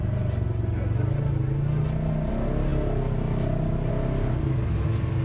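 Can-Am Maverick X3 RS side-by-side's three-cylinder engine running at low revs as the buggy crawls over dirt mounds, its low note rising and falling gently with the throttle.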